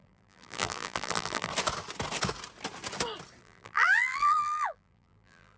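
A boy's upset outburst: a noisy scuffle and yelling, then one loud, high-pitched scream that rises and falls, the loudest sound here.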